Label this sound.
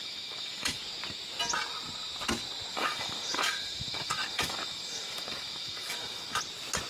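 digging tools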